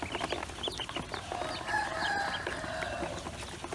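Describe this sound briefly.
Ducklings shuffling in a plastic basin, with many small clicks and taps of feet and bills on the plastic.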